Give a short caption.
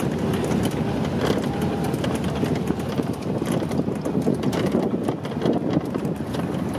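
Truck ride on a bumpy dirt road: the engine and tyres running in a steady low noise, with the open rear's metal frame rattling and knocking over the bumps.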